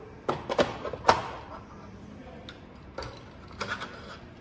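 Plastic-and-metal clicks and knocks as the cover of a T8 fluorescent batten fitting is unclipped and lifted off its base. The sharpest snap comes just over a second in, with a few lighter clicks around three to four seconds in.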